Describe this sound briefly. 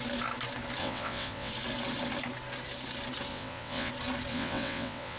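Bristle paintbrush scratching and scrubbing oil paint onto a canvas in many short, irregular strokes over a steady low hum.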